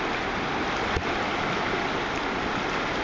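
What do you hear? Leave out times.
Whitewater rapids rushing loudly and steadily, heard close to the standing waves, with a few brief low thumps.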